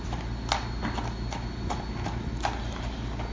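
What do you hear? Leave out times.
Kitchen knife tapping on a plastic cutting board while chopping garlic.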